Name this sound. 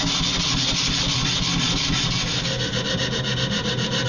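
hand sanding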